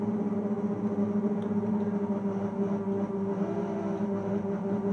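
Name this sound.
model motor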